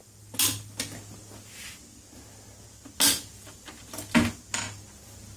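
Sheet-metal top cover and front panel of a Hikvision DS-9016HWI DVR being worked loose and slid off the chassis: several sharp clicks and knocks, the loudest about three seconds in.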